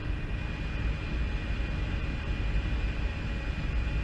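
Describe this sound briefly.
Yamaha Zuma 50cc scooter running at a steady cruising speed, its engine giving a steady high whine, under a heavy rumble of wind on the microphone.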